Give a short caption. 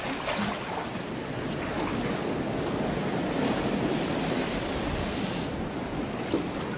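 Pool water sloshing and lapping as waves run across a swimming pool used as a wave tank.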